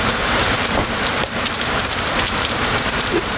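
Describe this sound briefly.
Steady rain falling on wet stone paving, an even patter throughout.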